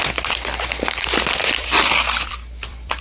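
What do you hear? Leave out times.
Thin plastic packaging bag crinkling and rustling as it is handled and opened, in irregular bursts of crackle with a couple of short pauses.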